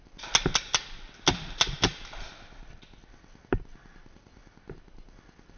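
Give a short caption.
Paintball markers firing.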